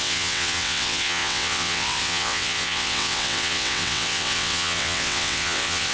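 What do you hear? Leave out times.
Steady rain falling, an even hiss with no break or change.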